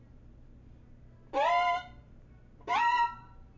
High tritone slides up
Sliding sounds on a high pitched tritone (scary interval). A scary sliding sound, or a curious/confusing sound.
Recorded on a violin using my Tascam Dr-05